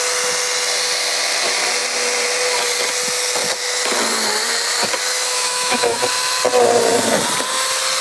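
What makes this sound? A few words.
electric chainsaw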